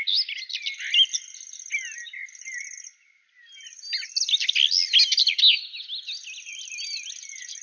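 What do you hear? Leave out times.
Several small songbirds chirping and twittering in quick, busy phrases.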